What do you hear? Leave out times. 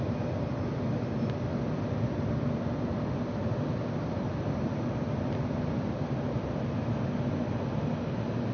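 Small camera drone's propellers running: a steady whirring hum with a constant low drone and a higher whine.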